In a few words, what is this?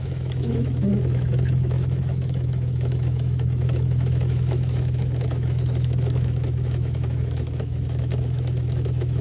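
car engine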